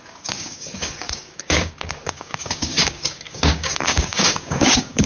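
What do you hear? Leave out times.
Handling noise from a camera being moved against clothing: irregular rustles and scrapes broken by many sharp clicks and knocks.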